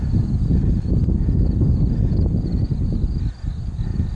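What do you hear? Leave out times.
Wind buffeting the microphone of a bicycle-mounted action camera while riding, a steady low rumble with gusty bursts.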